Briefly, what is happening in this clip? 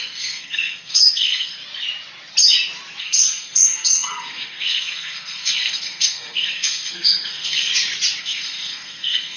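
Many caged birds chirping and calling over one another in a dense, continuous chatter of short high calls.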